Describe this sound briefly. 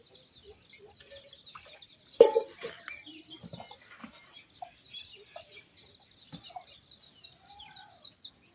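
Chickens clucking in a run of short repeated notes, with small birds chirping high over them.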